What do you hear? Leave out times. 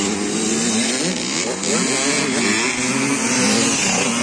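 Several classic two-stroke motocross bikes riding a dirt track, their engines revving up and down over one another.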